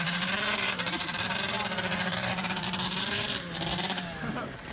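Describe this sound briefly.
Arctic Cat ZR440 snowmobile's two-stroke big-bore engine running, its pitch wavering up and down with the throttle, with a few brief breaks in the sound. The owner judges it to run badly and to need a fuel pump and a carb tune.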